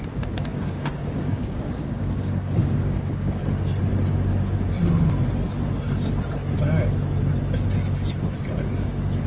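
Ford Ranger pickup heard from inside the cab, its engine running with a steady low hum as it drives through floodwater, with scattered short splashes and ticks of water against the truck.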